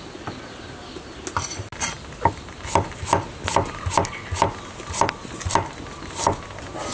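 Large kitchen knife slicing ginger on a thick wooden chopping board. The blade strikes the board about ten times, roughly twice a second, starting about two seconds in. Each stroke is a sharp knock with a short ring.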